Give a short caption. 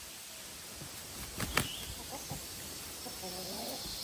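Rhode Island Red chickens clucking as they forage.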